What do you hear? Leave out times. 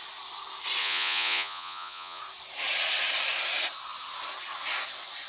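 Vacuum cleaner running with its nozzle worked over a cat's fur.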